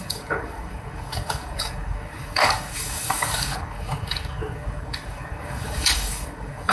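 Metal hand tools clinking and knocking against a tractor's bare engine block as a socket wrench is worked on the front of the engine: scattered light clicks with a few sharper metal knocks, the loudest about six and a half seconds in.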